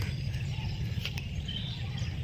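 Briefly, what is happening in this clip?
Outdoor ambience: scattered faint high chirps over a steady low rumble.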